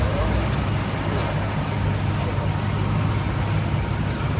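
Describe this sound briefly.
Steady low rumble of idling car engines, with a faint murmur of men's voices from the crowd.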